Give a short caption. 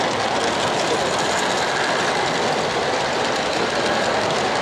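G-scale model train rolling past on brass track: a steady rolling rumble of metal wheels on rail with rapid clicking as the wheels cross the rail joints.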